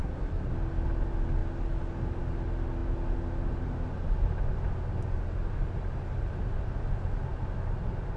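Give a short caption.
Road noise heard inside a moving car on a wet road: a steady low rumble of engine and tyres with a hiss from the wet pavement, and a few faint knocks from the windshield wipers.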